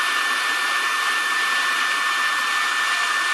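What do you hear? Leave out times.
TIG welding arc on stainless steel: a steady, even hiss with a faint thin high whine in it, unbroken while a multi-pass bead is laid with a side-to-side weave.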